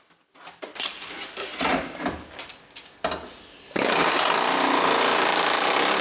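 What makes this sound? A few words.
air chisel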